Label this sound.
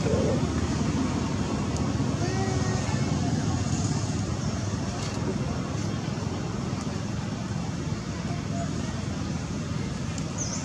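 ambient noise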